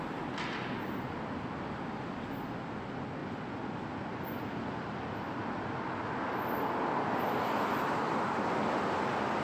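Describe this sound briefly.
Steady road traffic passing alongside.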